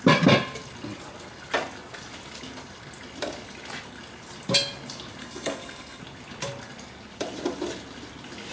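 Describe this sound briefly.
A cast-iron Dutch oven and its lid being handled.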